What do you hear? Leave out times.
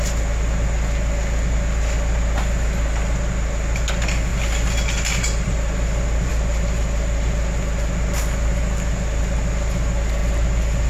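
Steady low vehicle rumble.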